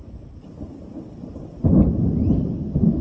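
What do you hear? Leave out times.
Thunder.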